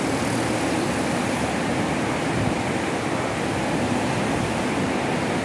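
Water rushing through a tidal sluice gate: a steady, even roar of flowing water.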